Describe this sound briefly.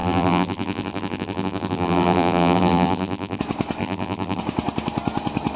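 Two Eicher tractor diesel engines working hard under load in a tug-of-war.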